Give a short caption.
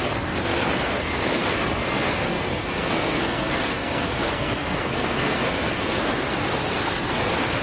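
Strong storm wind near a tornado rushing and buffeting the microphone.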